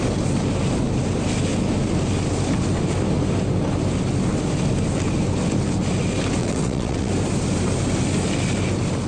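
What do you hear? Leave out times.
Small motor-towing unit (a 'Barbos' motorised tow) running steadily as it pulls a sled across snow-covered ice, a constant low engine drone, with wind buffeting the microphone.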